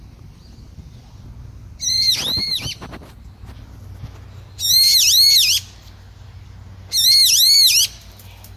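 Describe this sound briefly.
A songbird singing loud, short phrases of repeated high, arching whistled notes.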